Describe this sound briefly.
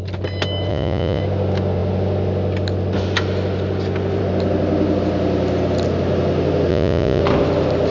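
A 2009 Ford Mustang GT's 4.6-litre SOHC V8 idling steadily.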